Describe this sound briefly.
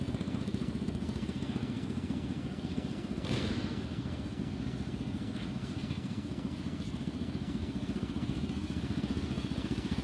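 Yamaha Raptor 700 quad's single-cylinder four-stroke engine, fitted with a Yoshimura full exhaust, running steadily at low revs with no big revving.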